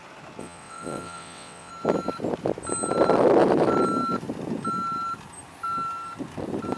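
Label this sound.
backup alarm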